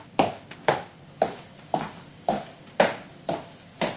Bunyi no.12 orang buka pintu ver2
Somebody open door
door, open, opening, doors